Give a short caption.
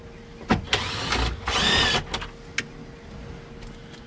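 Clicks and knocks of plastic dashboard trim being pried and handled.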